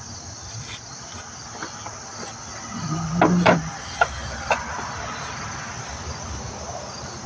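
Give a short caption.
Insects, likely crickets, chirring steadily in a high continuous band.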